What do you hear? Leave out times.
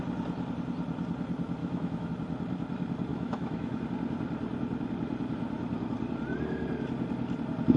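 Honda CB500X's parallel-twin engine heard from the rider's seat: easing off and running low and steady while stopped.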